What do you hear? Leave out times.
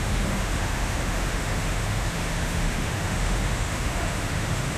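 Rain falling steadily.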